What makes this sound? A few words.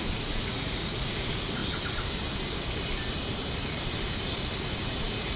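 animal chirp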